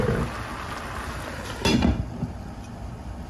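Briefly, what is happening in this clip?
Curry chicken sizzling in an uncovered pot.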